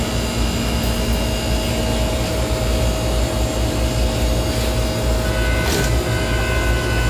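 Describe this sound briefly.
Steady low hum of aquarium air pumps and filters.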